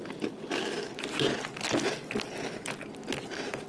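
Metal spoon stirring and scooping through crunchy corn puff cereal in milk: an irregular run of small crunches and clicks, with a couple of sharper ones partway through.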